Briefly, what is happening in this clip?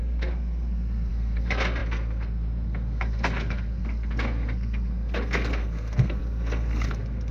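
Hitachi excavator's diesel engine running steadily with a low drone while its log grapple works, with repeated knocks and clatters of logs and grapple striking one another and the truck bed.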